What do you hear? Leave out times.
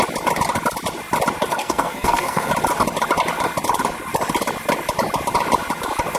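Popcorn popping in the kettle of a Paragon 4-ounce popcorn machine: a dense, irregular run of quick pops and clicks, with a thin steady tone underneath.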